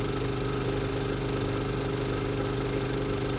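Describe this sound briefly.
A fire engine's motor running steadily to drive its pump, with the hiss of a hose spraying water.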